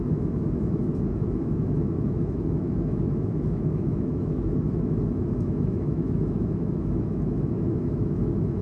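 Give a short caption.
Jet airliner cabin noise in flight: a steady, deep rumble of the engines and the air rushing past the fuselage, heard from inside the cabin.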